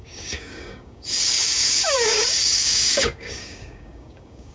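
A person blowing hard by mouth through a small passage of a Ryobi hedge cutter's carburettor for about two seconds: a rushing hiss with a brief whistle that falls in pitch midway. The air passes freely, so the passage is clear.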